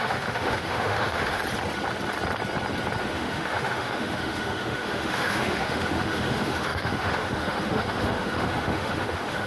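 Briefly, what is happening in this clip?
Steady drone of a running motor vehicle, with a faint steady whine over it.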